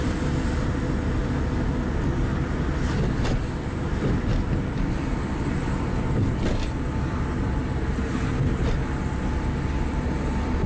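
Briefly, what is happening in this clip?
Car driving along a road, heard from inside the cabin: a steady low rumble of engine and tyre noise.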